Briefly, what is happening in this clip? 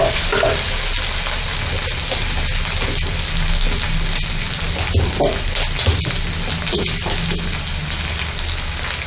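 Chopped onions, green chillies, ginger and garlic sizzling as they sauté in a metal kadai over a gas flame.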